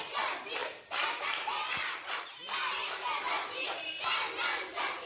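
A group of children chanting and shouting together in a rhythmic call, with hand clapping, as part of a circle game.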